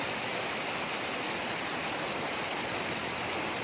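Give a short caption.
Mountain stream rushing over boulders in white-water rapids, a steady, even rush of water.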